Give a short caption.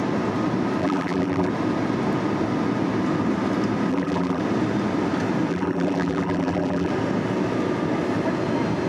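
Airliner cabin noise heard from a window seat during the approach: the steady, even rush of the jet engines and the airflow along the fuselage, with no change in level.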